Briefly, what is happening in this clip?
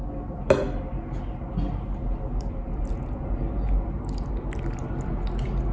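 A metal spoon stirring sour cream into a bowl of thick chili.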